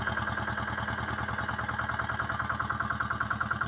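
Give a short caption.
A steady mechanical drone, like an engine running, with an even, rapid pulse, a low hum and a buzzy upper tone.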